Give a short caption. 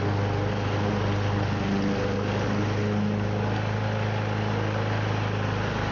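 Toro Super Recycler walk-behind lawn mower's Honda engine running steadily under load, its blade cutting moderately wet, tall grass.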